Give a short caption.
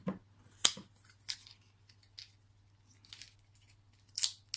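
Irregular small clicks, crinkles and short tearing sounds from handling a button-cell battery with tweezers and peeling a new SR927 cell out of its card-backed blister pack.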